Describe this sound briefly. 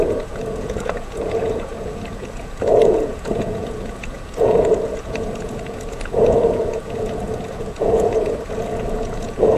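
Underwater sound picked up through a camera housing.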